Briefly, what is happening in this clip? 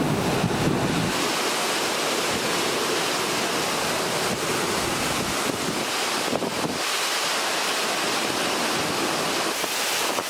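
Hurricane Ian's wind and driving rain rushing steadily. Gusts buffet the microphone.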